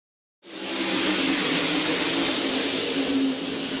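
Several open-wheel dirt-track race car engines running at speed together, a steady drone with a slightly wavering engine note. It starts abruptly out of silence well under a second in.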